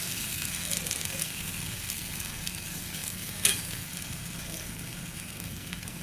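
Gram-flour batter (besan chilla) sizzling in an oiled pan, a steady frying hiss, while a steel spoon spreads it at first. A single sharp tap about three seconds in.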